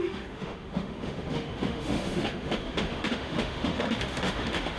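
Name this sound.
steam train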